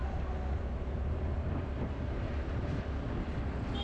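Steady rumble of riding a motor scooter along a street: wind buffeting the microphone, mixed with the scooter's small engine running at a constant speed.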